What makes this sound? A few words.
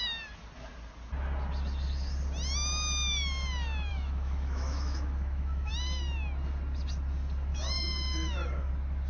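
kitten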